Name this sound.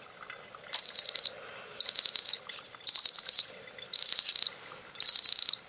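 coffee maker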